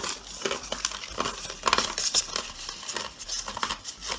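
Yu-Gi-Oh trading cards being gathered and fanned out by hand: stiff cards sliding and flicking against one another in a string of small irregular clicks and rustles.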